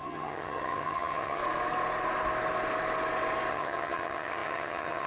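Grizzly G0765 7x14 benchtop lathe starting up and spinning a brass slide tube in its chuck: a whine that rises in pitch over the first second as the motor comes up to speed, then runs steadily.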